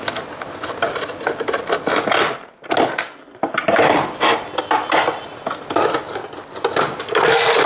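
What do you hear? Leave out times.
Screwdriver work and hands handling the die-cast metal housing of an LED street light on a workbench: irregular metallic clinks, scrapes and knocks as the clamp brackets are unscrewed and set down.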